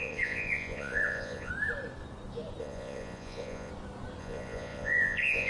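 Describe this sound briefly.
Birds chirping: a steady run of quieter short repeated calls.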